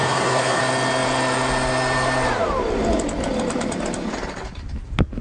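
Leaf blower running steadily with a high fan whine, then shut off about two seconds in and winding down, its pitch falling away. A few sharp knocks follow near the end.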